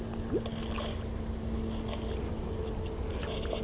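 Low, steady rumble of moving water and wind on the microphone, with a faint steady hum and a few faint ticks.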